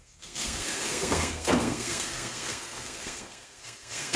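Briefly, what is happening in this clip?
Clothing rubbing against a body-worn camera and footsteps of a person moving on a wooden step ladder.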